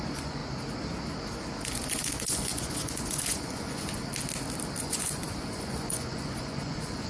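Crispy fried potato cubes crackling and crunching as they are torn apart by hand. There is a run of sharp crackles about two seconds in, with one louder snap, then a second short run of crackles about four and a half seconds in.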